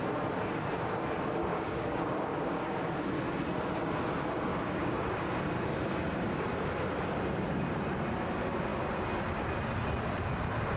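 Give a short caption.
A jet airliner's engines running loud and close, a continuous roar.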